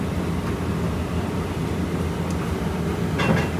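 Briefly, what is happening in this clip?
Commercial kitchen noise.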